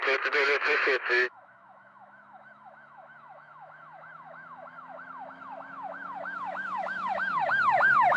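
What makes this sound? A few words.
siren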